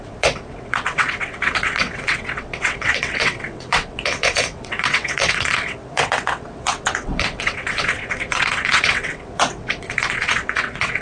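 Typing on an AULA F75 75% gasket-mount mechanical keyboard with hot-swappable switches: rapid bursts of key presses with brief pauses between them, and a few single, sharper key strikes.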